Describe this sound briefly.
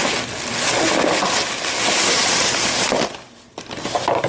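Thin plastic bag rustling and crinkling as it is lifted and shaken out.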